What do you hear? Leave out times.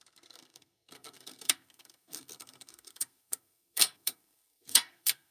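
Small magnetic balls clicking as they snap onto one another and onto a built-up slab.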